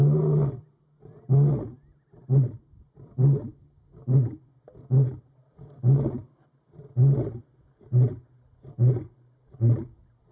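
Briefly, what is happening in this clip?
Male lion roaring a full bout.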